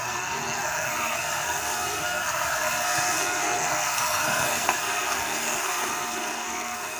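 Backpack motorized mist blower running steadily as it sprays insecticide: a steady engine drone under a rushing hiss of air. It fades out near the end.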